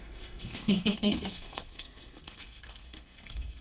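Light, scattered scratching and rustling as ferrets scamper over a bed sheet and newspaper, with a brief burst of a person's voice or laughter about a second in.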